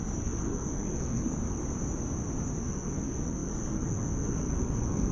Coastal Forest, Atiu Cookinseln - Coastal Rain Forest at night, no rain.
Soundscape of the coastal rainforest at night. The forest is unique on Atiu with a lush vegetation and a closed canopy. The squealing calls in the recording are from a chattering Kingfisher, a bird species endemic to the Cook Islands. Otherwise there is a host of insects, twigs and leaves cracking and/or falling and of course in the background the ever present roar of waves on the outer reef. Recorded with a Sound Devices 702 field recorder and a modified Crown - SASS setup incorporating two Sennheiser mkh 20 microphones.